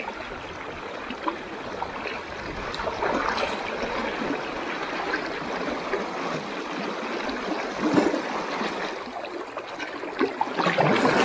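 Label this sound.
river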